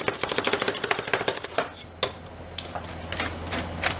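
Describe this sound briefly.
Two metal spatulas chopping and scraping on the frozen steel plate of a rolled ice cream maker, breaking a candy bar into the cream.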